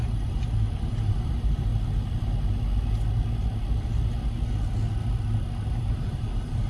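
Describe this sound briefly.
Freight train of enclosed autorack cars rolling through a grade crossing, a steady low rumble muffled inside a car's cabin.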